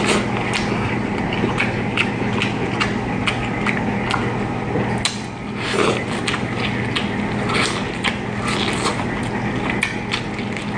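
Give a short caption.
Close-miked eating of corn on the cob: teeth crunching through the kernels, with many sharp wet mouth clicks while chewing.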